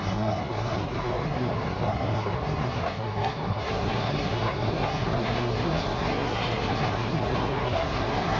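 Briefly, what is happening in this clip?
A Siemens-Duwag U2 light-rail trolley train passing close by on street track.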